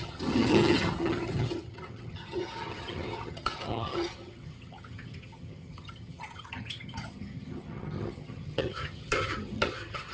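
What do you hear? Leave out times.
A steel ladle stirring a thin, watery curry base in a large metal pot: liquid swishing and sloshing.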